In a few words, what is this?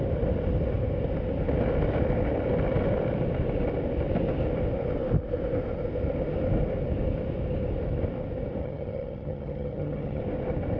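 longboard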